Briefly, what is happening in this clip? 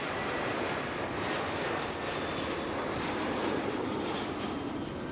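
Boeing 737 jet engines at full takeoff thrust as the airliner lifts off and climbs away.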